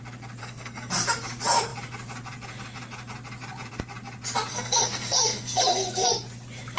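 Chocolate Labrador panting, with a baby laughing in a run of short giggles in the second half.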